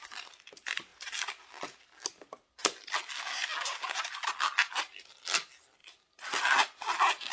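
Latex twisting balloon being knotted and worked in the fingers: irregular rubbery rubbing, crackling and small snaps of the stretched latex, with a few squeaks near the end.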